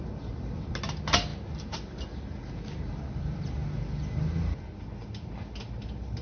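Stainless steel scissor arms of a wall-mounted retractable clothes hanger clicking and clinking as they are folded closed by hand. A cluster of clicks comes about half a second in, the sharpest about a second in.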